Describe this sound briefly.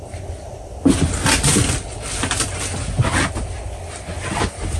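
Workbench handling noises: a run of sharp clicks and knocks.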